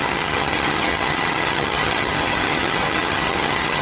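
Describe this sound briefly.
Countertop blender running, churning frozen strawberries, ice cream and half-and-half into a milkshake.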